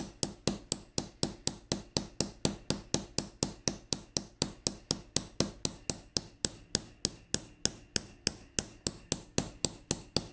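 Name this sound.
hammer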